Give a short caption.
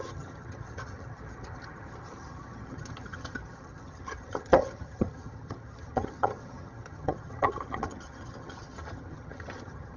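Scattered clicks, taps and knocks of hands working a starter rope around a small engine's flywheel to rope-start it, with the engine not yet running.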